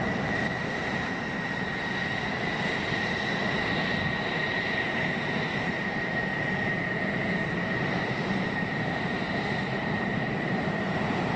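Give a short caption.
F-16 fighter jet engine at taxi power: a steady high-pitched whine over a broad rushing jet noise.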